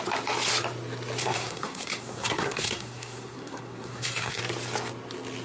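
Paper rustling and crackling as a printed user-manual leaflet is handled and unfolded, in short irregular bursts.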